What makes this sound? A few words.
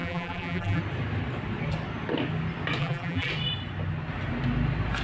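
cutlery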